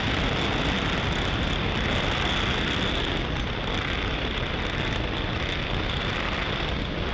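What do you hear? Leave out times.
Falcon 9 first stage's nine Merlin 1D engines firing during ascent: a steady, dense rumbling rush that slowly grows quieter.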